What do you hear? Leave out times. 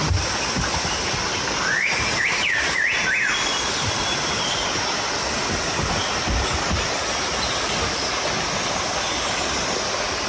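Forest insects keep up a steady high-pitched drone.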